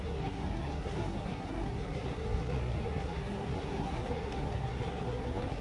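A heavy vehicle engine idling steadily with a low, even rumble.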